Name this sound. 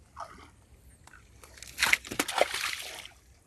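fish net splashing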